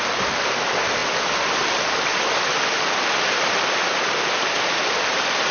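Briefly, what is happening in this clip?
Heavy downpour: a steady, dense hiss of torrential rain.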